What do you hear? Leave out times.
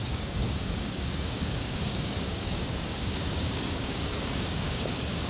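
Steady outdoor ambience: a high hiss over a low wind rumble.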